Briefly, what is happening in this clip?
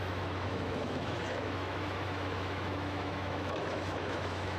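Komatsu PC490 heavy-duty excavator's diesel engine running steadily under working load, with a deep constant hum. A few faint cracks and knocks come through, typical of the pulverizer crushing concrete.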